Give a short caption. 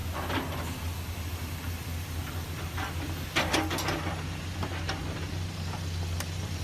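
Komatsu PC450 excavator's diesel engine running steadily under load while the bucket digs rock, with loose rocks knocking and clattering.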